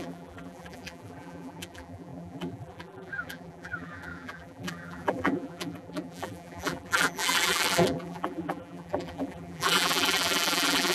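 Ryobi cordless impact driver snugging up the front driveshaft's yoke bolts. A short burst of hammering comes about seven seconds in, and a longer burst of about a second and a half near the end. Scattered light clicks fill the quiet stretches between.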